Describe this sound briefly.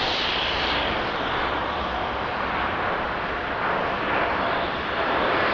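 Jet engines of a Boeing 787-10 Dreamliner (GE GEnx) at takeoff thrust.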